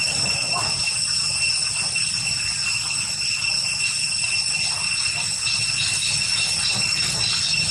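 Insects calling in a steady, unbroken high-pitched drone, several steady tones layered together.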